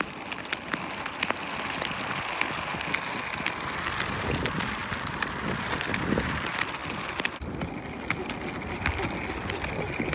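Wicker basket moving over concrete and asphalt pavement: a steady gritty scraping noise dotted with many small clicks and ticks, its tone turning duller about seven seconds in.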